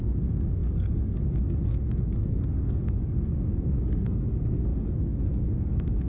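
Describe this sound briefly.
Steady low rumble of a jet airliner taxiing, heard from inside the cabin: engine and rolling noise with no change in pitch or level.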